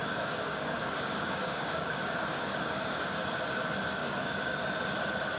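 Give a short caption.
Gas-fired glory hole burner giving a loud, steady rushing roar as a glass vase on the punty is reheated, heat being driven into its base so it won't crack when knocked off the pipe.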